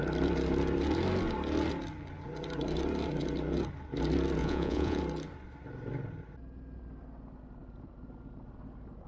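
Yamaha Ténéré 700's parallel-twin engine pulling under throttle for about six seconds, with two short dips as the throttle is rolled off and back on. It then drops to a quiet low running, off the throttle, and picks up slightly near the end.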